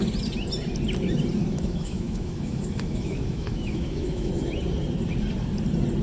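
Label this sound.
birds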